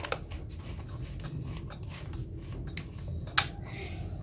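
A few faint clicks and taps as hands handle the plastic parts of a small two-stroke brush-cutter engine that is not running, the sharpest about three and a half seconds in, over a low steady hum.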